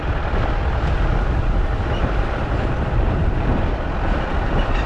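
Car driving along an unpaved dirt road, heard from inside: steady low road and engine noise from the tyres and the moving car.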